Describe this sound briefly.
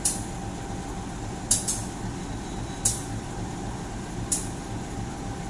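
KAI CC 204 (GE C20EMP) diesel-electric locomotive idling at a standstill, a steady low rumble.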